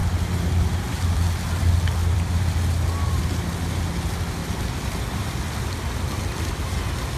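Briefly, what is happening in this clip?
Steady rush of falling water from a pool's rock waterfall and fountain.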